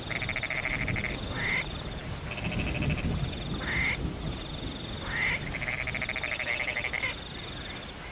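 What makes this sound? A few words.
frogs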